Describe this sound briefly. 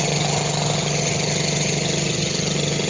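A small engine running steadily at an even speed, its low hum unchanging throughout.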